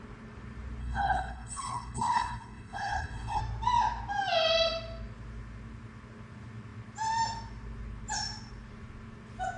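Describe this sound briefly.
Young puppy whining in short high-pitched cries while held on its back, protesting the restraint.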